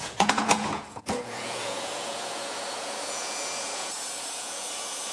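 Table saw switched on about one and a half seconds in, after a few knocks of the workpiece being handled. Its motor then runs steadily with a high whine while its tilted blade makes a bevelled test cut in a piece of wooden trim.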